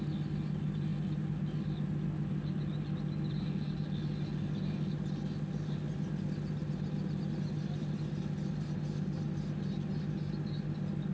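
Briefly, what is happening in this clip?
Car ferry's engines running with a steady low drone.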